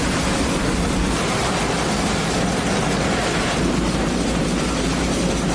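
Road sweeper working: its engine and suction fan running with the rotating side brush scrubbing the asphalt, a loud, steady rushing noise over a low rumble.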